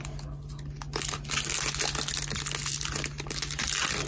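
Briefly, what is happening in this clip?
Foil wrapper of a trading-card pack being torn open and crinkled by hand.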